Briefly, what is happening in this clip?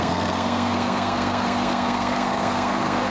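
Tatra 8x8 trial truck's diesel engine working under heavy load in deep mud.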